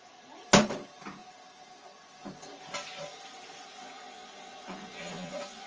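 Toilet tank flush mechanism being handled: one sharp, loud clack about a second in, then lighter knocks and brief sounds of water in the tank near the end.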